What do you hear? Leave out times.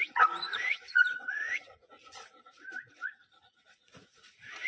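Animal cries.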